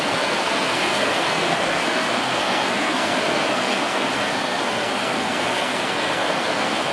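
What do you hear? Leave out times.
Churning propeller wash from the departing S.S. Badger car ferry, rushing and swirling along the pier wall. It is a steady hiss that slowly fades as the wash settles.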